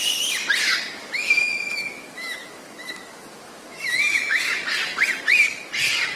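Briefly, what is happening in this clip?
Many short, high-pitched animal calls and chirps with rising-and-falling pitch, coming in bursts.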